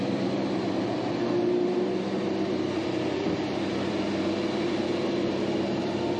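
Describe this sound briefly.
Generator engine running steadily, supplying power during a power outage.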